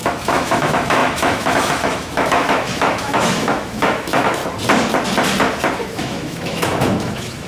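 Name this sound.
knife chopping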